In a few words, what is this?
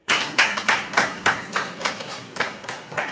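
clapping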